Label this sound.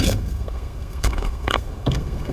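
fishing gear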